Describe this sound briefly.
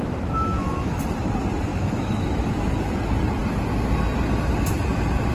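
A city bus's engine running as it drives slowly through a turn, over steady low street-traffic noise.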